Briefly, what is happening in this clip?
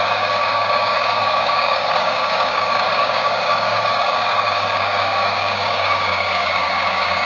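Small round-belt-driven bench lathe running steadily with a constant hum and whine as it faces a model railway wheel held in a step chuck, taking 0.2 mm off the face.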